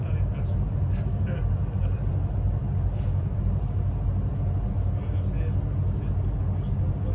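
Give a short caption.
Steady low running rumble of a train heard from inside the driver's cab, with scattered light clicks and knocks from the wheels and track.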